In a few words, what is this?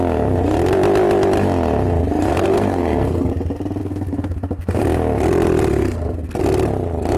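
minibike engine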